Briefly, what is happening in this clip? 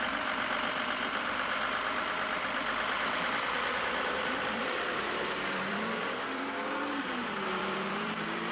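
Lifted Mitsubishi Pajero off-roader's engine running under load as it crawls through deep mud, revving up and down in several swells.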